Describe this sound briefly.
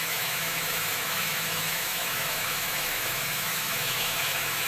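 Tap water gushing at full flow into a brimming tiled bathroom water tub, plunging into the surface and spilling over the rim: a steady rushing and splashing.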